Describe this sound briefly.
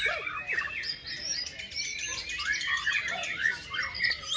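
Many caged white-rumped shamas (murai batu) singing and calling over one another: a dense chorus of overlapping whistles, trills and chirps.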